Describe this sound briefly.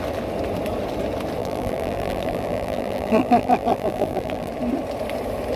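Camping gas stove burner running steadily under a pan of food.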